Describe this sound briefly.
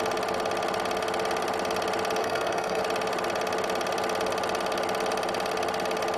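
Film projector running: a steady mechanical whir with a constant hum of several fixed tones over an even hiss.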